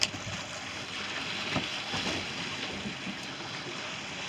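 Wind and choppy water around a small boat at sea, an even rushing noise, with a sharp click about a quarter second in and a fainter one near the middle.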